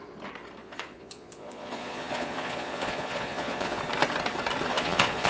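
A few light clicks, then about two seconds in an electric hand mixer starts and runs steadily, its beaters churning a stiff mashed potato and flour mixture in a glass bowl with many small rattling clicks. The motor is working harder as the mixture stiffens with the added flour.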